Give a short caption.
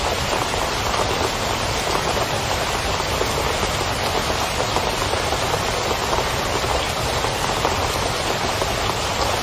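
Steady rain falling on a wet paved street, an even hiss of drops with no single sound standing out.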